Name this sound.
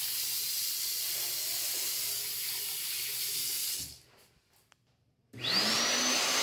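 hand dryer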